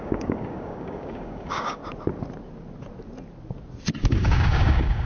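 A few scattered sharp pops as the last stars of a firework shell die away. About three and a half seconds in, a sharp bang as the lift charge fires the next aerial shell from the ground, followed by a low rumbling echo.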